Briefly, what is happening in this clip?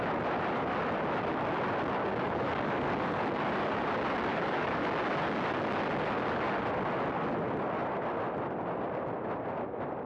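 Heavy wind rush over a hood-mounted camera on a race car at speed, with the car's engine running underneath.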